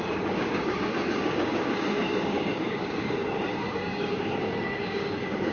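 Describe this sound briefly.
Norfolk Southern intermodal train's double-stack well cars rolling past at a grade crossing.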